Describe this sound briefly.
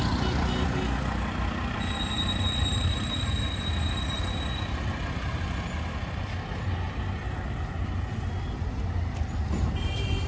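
Busy road traffic passing close by: the engines of trucks, motorcycles and auto-rickshaws going past, with horn toots now and then.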